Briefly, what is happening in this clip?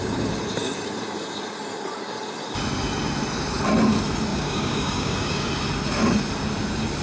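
BR Standard Class 9F 2-10-0 steam locomotive No. 92212 working slowly.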